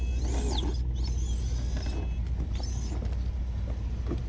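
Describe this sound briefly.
Pickup truck engine idling with a steady low rumble.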